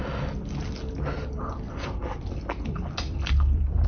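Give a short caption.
A person eating rice and fish curry by hand close to the microphone: wet chewing and lip smacking with many sharp mouth clicks, and a few low thumps.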